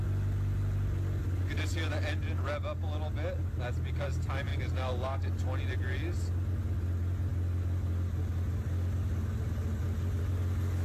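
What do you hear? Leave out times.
Stroked 2.2-litre Tomei SR20DET four-cylinder engine idling steadily with a deep, even hum, its ignition timing locked at 20 degrees for a timing-light check.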